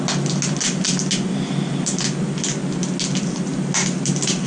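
Clear plastic candy bag crackling and crinkling as scissors are worked into it to cut it open, in irregular short crackles with one sharper click about four seconds in.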